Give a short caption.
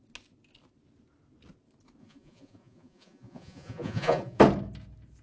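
Nylon cable ties being pulled tight through a plastic retention clip on a fiber-optic cable: a few small handling clicks.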